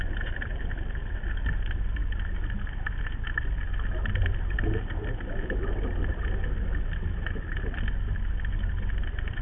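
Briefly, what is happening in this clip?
Muffled underwater ambience recorded through a camera's waterproof housing: a steady hiss and low hum with scattered faint clicks.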